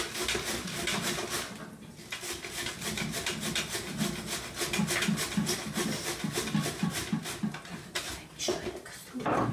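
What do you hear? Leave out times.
White cabbage being shredded on a hand-held slicer over a plastic bowl: rapid, even rasping strokes.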